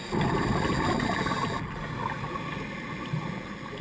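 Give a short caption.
Scuba diver breathing through a regulator, heard underwater through the camera housing.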